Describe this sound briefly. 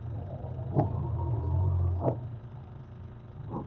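Audio playback of a radio signal, which the uploader presents as a strange signal picked up by radio telescopes.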